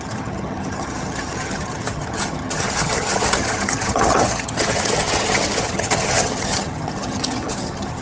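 Plastic courier mailer crinkling as it is cut open with scissors and handled, then bubble wrap crinkling as a wrapped package is pulled out, with a sharper knock about halfway through.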